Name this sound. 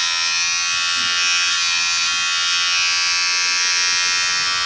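hair clipper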